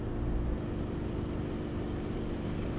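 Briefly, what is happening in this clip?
Steady vehicle hum with road noise.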